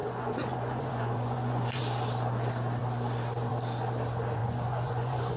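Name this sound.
cricket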